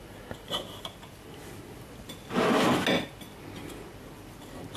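Kitchen knife cutting rolled fondant icing on a ceramic plate, with a few light clicks of the blade on the plate. About two and a half seconds in comes a longer scrape that ends in a sharp click.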